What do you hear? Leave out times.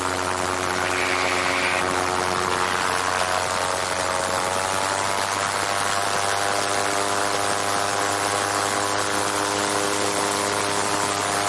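Gyroplane's piston engine and propeller running steadily, heard from a camera mounted on the airframe.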